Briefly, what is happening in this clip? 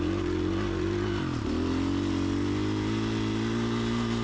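Single-cylinder four-stroke engine of a KTM 500 XCF-W dirt bike under way on a trail, its pitch rising and falling repeatedly.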